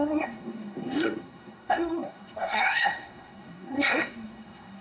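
Chihuahua puppy whimpering: about five short, high-pitched whines roughly a second apart, some rising in pitch, the loudest about three seconds in.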